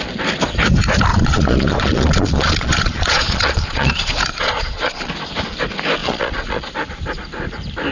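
Kelpie sheepdog panting as it runs, heard right up close from a camera strapped to its body, with rustling and knocking from the mount.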